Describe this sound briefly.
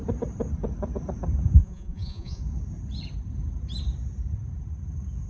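Chickens clucking softly in a run of short low clucks.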